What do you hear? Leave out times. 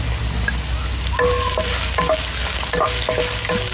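Sliced ginger and shallots sizzling in hot oil in a granite-coated wok.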